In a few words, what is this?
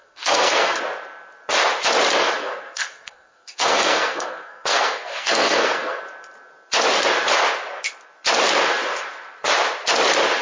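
rifle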